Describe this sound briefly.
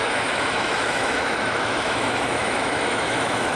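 Aircraft turbine noise: a steady loud rush with a thin high whine.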